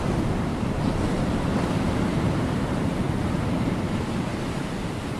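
Steady rush of surf or breaking water, a continuous noise with no distinct splashes, easing off near the end.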